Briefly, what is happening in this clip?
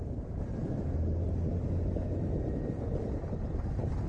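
Wind rushing and buffeting over the microphone of a camera riding on a moving motorcycle.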